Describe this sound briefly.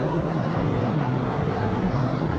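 Steady downtown city traffic noise with a constant low hum.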